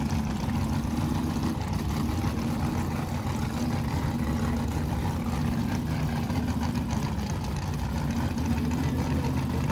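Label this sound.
drag car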